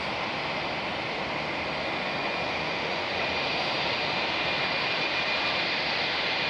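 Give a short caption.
Airbus A320-family airliner's jet engines running at taxi power, a steady noise with a high whine.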